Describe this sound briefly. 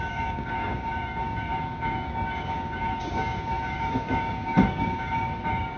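A JR 383-series electric train standing at the platform, its onboard equipment giving a steady whine of several pitches over a low rumble.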